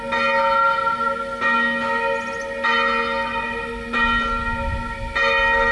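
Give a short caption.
Single church bell IV of a six-bell Tyrolean swinging peal, the B-flat (Sib3) bell cast by Achille Mazzola of Valduggia in 1928 (80 cm, 276 kg), swinging in full-circle ringing.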